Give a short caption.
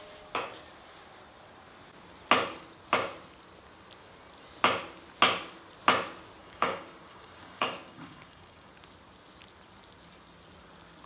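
Sharp knocks and clatters of kitchen work with pots, lids and knives, coming singly or in quick twos and threes at irregular intervals.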